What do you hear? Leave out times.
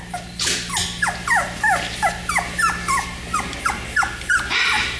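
Beagle puppies crying.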